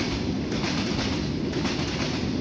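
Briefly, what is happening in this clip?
Long freight train of covered goods wagons rolling past close by: a steady rumble of steel wheels on rail with a regular clickety-clack as the wheel sets cross the rail joints.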